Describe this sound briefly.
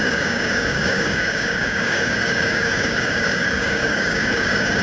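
Motorcycle cruising at a steady speed: the engine runs evenly and wind rushes past the handlebar-mounted camera, with a steady high whine over it.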